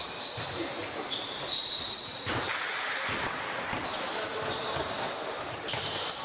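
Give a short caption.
Basketball game on an indoor court: the ball bouncing as it is dribbled, sneakers squeaking sharply and often on the floor, and players' voices.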